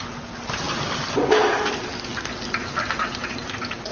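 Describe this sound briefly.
Kitchen food-prep sounds: a gloved hand rustling through coarse panko breadcrumbs.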